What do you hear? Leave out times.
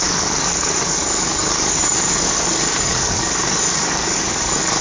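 Air ambulance helicopter running on the ground with its main rotor turning: steady turbine and rotor noise with a constant high whine.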